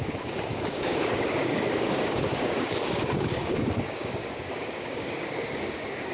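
Wind rushing over the microphone and small waves washing and splashing against the rocks of a stone breakwater: an even, shifting noise that swells slightly about a second in.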